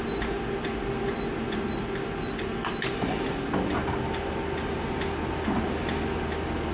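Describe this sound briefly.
Konica Minolta copier's touchscreen giving short high beeps as its keys are tapped, over the machine's steady hum.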